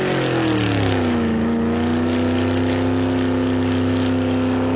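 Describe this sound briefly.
Car engine revving up and down.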